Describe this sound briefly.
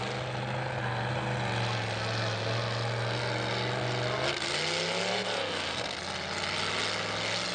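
Square-body Chevrolet mega mud truck's engine running hard under load. Its pitch climbs and drops again and again as the truck shifts through its gears.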